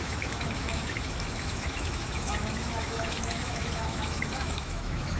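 Water dripping and trickling: many small irregular drips over a steady low background rumble.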